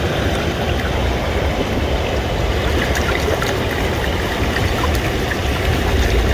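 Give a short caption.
River water rushing through a sluice box with gravel being scooped in at its head.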